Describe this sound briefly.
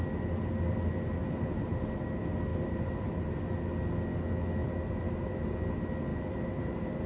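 Airliner engines heard from inside the passenger cabin during takeoff: a steady, loud drone with a low rumble and a constant whine over it, easing slightly as it goes on.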